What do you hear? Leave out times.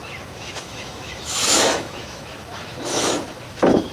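A worker moving around a stack of precast concrete joists: two brief scuffing rushes.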